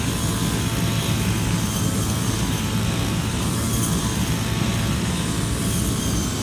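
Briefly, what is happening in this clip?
Engine-powered brush cutter running steadily at cutting speed.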